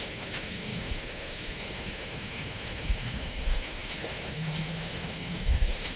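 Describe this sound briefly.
Insects, crickets by the sound of it, keep up a steady high-pitched trill with a regular pulsing beat.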